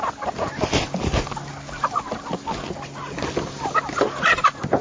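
A flock of chickens clucking with scattered short calls, and one louder, sharper call about four and a half seconds in.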